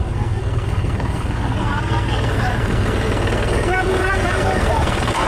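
Tractor diesel engine idling steadily, with people's voices over it from about one and a half seconds in.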